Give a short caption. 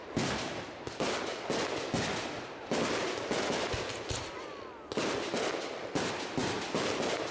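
Aerial fireworks display.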